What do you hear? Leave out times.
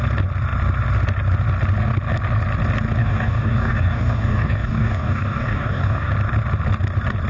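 Honda GX160 single-cylinder four-stroke kart engine running steadily at high revs while the kart races, heard close up from an onboard camera.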